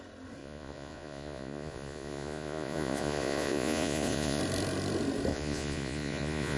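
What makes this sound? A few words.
buggy engine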